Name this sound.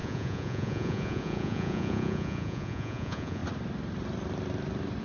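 traffic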